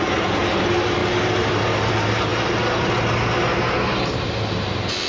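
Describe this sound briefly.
1935 Ford truck's flathead V8 running under way, heard from inside the cab, with steady engine drone and road and body rattle noise.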